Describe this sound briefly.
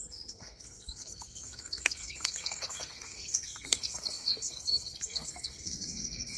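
Dawn chorus: many songbirds singing at once, a dense, unbroken run of high chirps and trills. A few sharp clicks stand out against it.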